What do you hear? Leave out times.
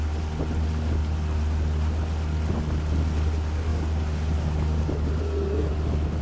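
Motorboat engine running at a steady cruising drone while under way.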